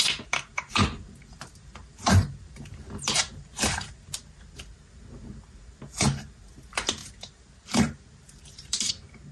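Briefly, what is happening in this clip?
Thick, glossy slime being poked and squeezed by hand, giving sharp wet pops and clicks at irregular intervals.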